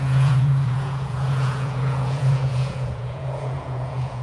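Basler BT-67's twin Pratt & Whitney Canada PT6A-67R turboprops at takeoff power as the aircraft rolls down the runway and lifts off: a steady low propeller tone over a rushing noise, slowly fading in the second half.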